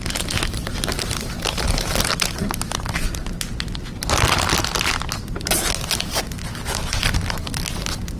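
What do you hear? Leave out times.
Hands tearing open and crinkling packaging in repeated bursts, with occasional small clicks.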